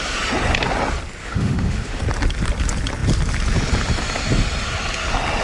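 Mountain bike being ridden over a rough trail: wind buffeting the camera microphone as a low rumble, with scattered knocks and rattles from the bike.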